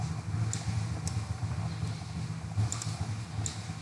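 Computer mouse clicking about five times, including a quick double click, over a faint low background hum.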